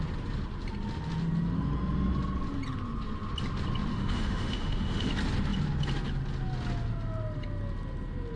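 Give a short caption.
Ride noise inside a moving Paris RATP city bus: low rumble with a steady drivetrain whine that wavers slightly with speed.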